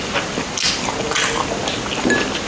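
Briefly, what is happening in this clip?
A person chewing and smacking on a mouthful of rice and fish curry eaten by hand, with many sharp wet clicks at irregular intervals.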